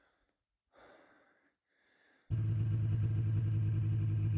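Two faint breaths in near quiet, then, about halfway through, an abrupt cut to a snowmobile engine running steadily and loudly under way.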